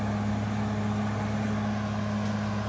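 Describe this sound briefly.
Caterpillar D6R XL bulldozer's diesel engine.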